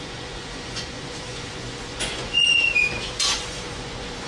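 Steady low rumble of kitchen background noise with a faint hum. About two and a half seconds in comes a short squeak, falling slightly in pitch, then a sharp knock, and a lighter click near the end.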